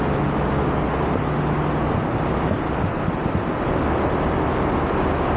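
Steady road traffic noise with a motor scooter's engine running close by, a low even hum under a wash of passing cars.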